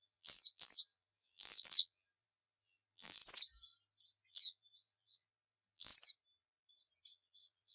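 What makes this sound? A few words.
white-eye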